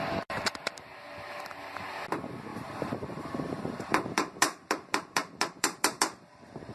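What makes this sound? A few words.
hammer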